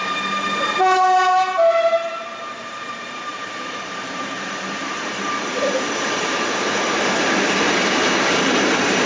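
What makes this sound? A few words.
train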